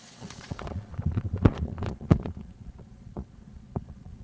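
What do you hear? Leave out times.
Thumps, knocks and scuffs of a cat moving about on the floor of a corrugated cardboard box.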